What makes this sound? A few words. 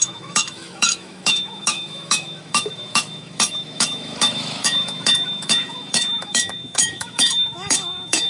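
steel bar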